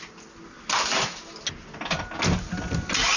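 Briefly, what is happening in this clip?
A few clicks.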